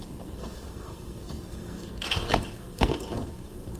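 A few light metallic knocks and clinks, about two to three seconds in, as the loosened rear sway bar and its end link are worked by hand on a Polaris RZR 800, over a faint steady low hum.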